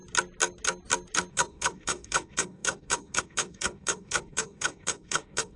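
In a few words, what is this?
clock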